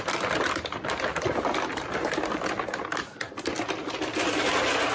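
Clear plastic wrapping crinkling and rustling as hands pull it off a boxed unit, a dense crackle of small ticks that swells louder near the end.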